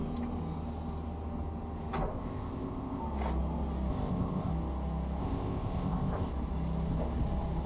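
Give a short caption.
Komatsu PC160 excavator's diesel engine running steadily as the boom and bucket dredge the ditch, heard from inside the cab, with occasional short knocks from the bucket and arm.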